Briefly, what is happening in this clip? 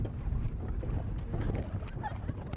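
Steady low rumble of a van driving over a rough, bumpy road, with sharp knocks and rattles as the vehicle jolts.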